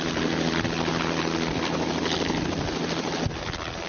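A helicopter running close by, its rotor turning: a loud, steady noise that stops abruptly about three and a half seconds in.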